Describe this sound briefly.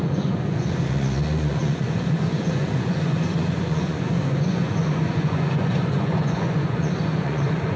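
Steady road noise of a car driving: tyre and engine rumble that holds even throughout, with a strong low drone.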